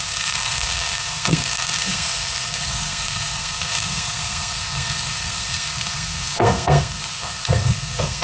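Rice crackling and sizzling against the bottom of a hot stone pot (dolsot), the sign that the crust is forming and the stone-pot rice is done. Near the end, a few sharp knocks stand out above the crackle.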